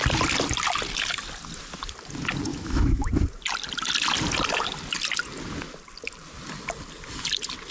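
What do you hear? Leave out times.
Water splashing and sloshing in irregular bursts as a hooked trout is played at the surface and scooped into a landing net.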